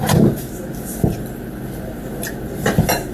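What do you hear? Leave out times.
Dishes and cutlery clinking and knocking at a meal table.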